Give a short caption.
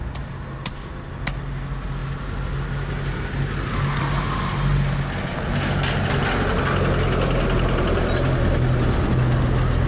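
Knife scraping scales off a large carp on a wooden chopping stump.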